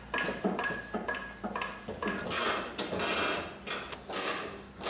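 Metal clicking and clanking as a steel tow bar frame is offered up and its bolts are fitted loosely to the car's underside. There are quick short clicks for about two seconds, then several longer strokes about once a second.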